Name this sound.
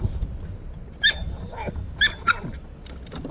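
dog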